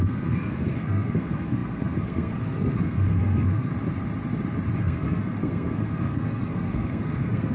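Steady city street traffic rumble, with a faint steady hum over it.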